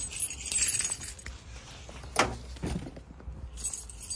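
Keys jangling in short bursts, with two soft thumps midway as a bag is set down on a car seat.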